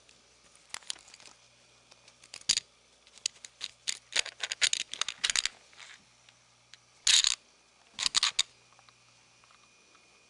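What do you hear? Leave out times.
A kitten pawing and biting at a camcorder and its lens cap close to the microphone: irregular clicks, taps and scratchy rustles.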